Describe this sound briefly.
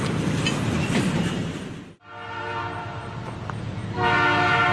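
Freight train cars rolling past on the rails.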